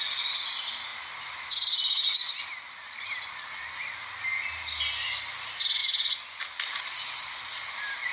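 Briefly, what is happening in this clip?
Blue tit singing.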